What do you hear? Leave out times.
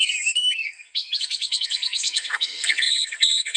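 Several caged songbirds singing and chirping together: a dense, overlapping chorus of high, rapid twitters and trills.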